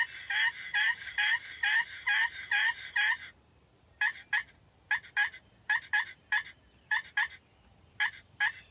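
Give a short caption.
Pot-style friction turkey call worked with a striker, imitating a hen turkey: quick runs of yelps alternating with stretches of sharper, separated single notes.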